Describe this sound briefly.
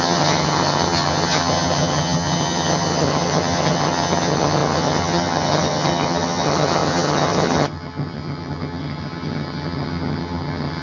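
Siemens Combino Plus low-floor tram passing close by.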